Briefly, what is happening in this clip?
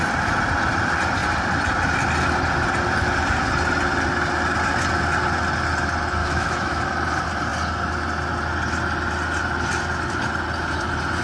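Yanmar YT490A diesel tractor running steadily while it drives a rear rotary tiller through the soil.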